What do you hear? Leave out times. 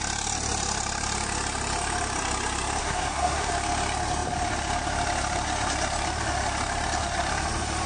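New Holland tractor's diesel engine running steadily under load, driving a rotavator whose blades are tilling dry stubble. There is a steady whine over the low engine hum.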